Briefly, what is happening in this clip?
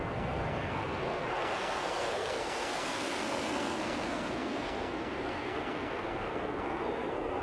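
Concorde's four Olympus 593 turbojets at full takeoff power with afterburners lit, a loud, steady jet noise through the takeoff roll and climb-out.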